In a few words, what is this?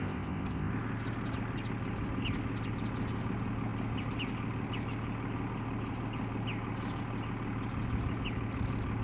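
bluebird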